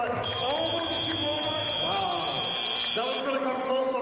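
An FRC field's end-of-match buzzer sounding one steady, high-pitched tone for about three seconds, marking the end of the match, over voices and arena crowd noise.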